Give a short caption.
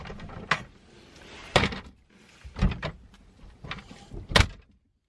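Knocks and clunks of a car's doors and interior being handled.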